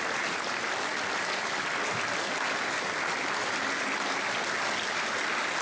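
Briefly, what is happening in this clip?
A large audience applauding steadily and evenly, a dense wash of clapping.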